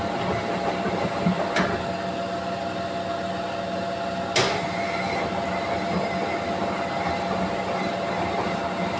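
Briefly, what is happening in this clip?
Miele Professional commercial washing machine running a 50° whites wash: the drum tumbling the laundry over a steady motor hum and a constant high tone. A few sharp knocks stand out.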